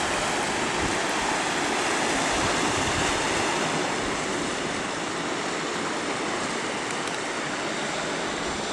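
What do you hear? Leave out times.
Sea surf washing over coastal rocks, a steady rushing that swells a little and eases, with some wind.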